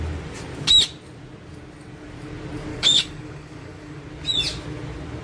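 Alexandrine parakeets giving three short, high calls about two seconds apart, the last a little weaker.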